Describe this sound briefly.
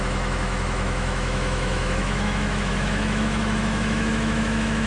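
Engine of a Schwing SP 500 trailer concrete pump running steadily.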